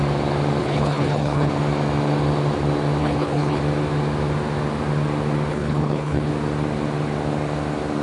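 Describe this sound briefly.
Southern Class 171 Turbostar diesel multiple unit's underfloor diesel engines running steadily with a deep hum as the train pulls away along the platform.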